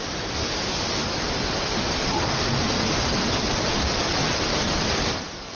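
Steady hiss of background noise picked up by an open video-call microphone, cutting off abruptly about five seconds in.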